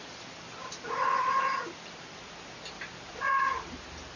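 A cat meowing: a meow trails off at the start, a second comes about a second in, and a shorter third just past three seconds.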